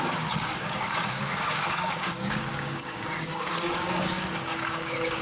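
Small cage birds chirping: many short, high chirps scattered throughout, over a faint steady low hum.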